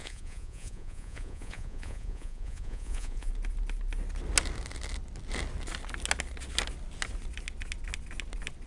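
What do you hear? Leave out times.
Light scratching and small clicks of a small paintbrush on wooden craft pieces, with rustles of the pieces being handled on a kraft-paper-covered table. A low steady hum runs underneath.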